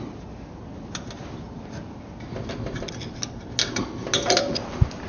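Small metallic clicks, taps and rattles of hands working a loose tension spring off the handle mechanism of a Cannular can seamer, getting busier about halfway through, with a dull knock near the end.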